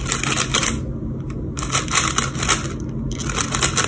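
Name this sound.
Rubik's cube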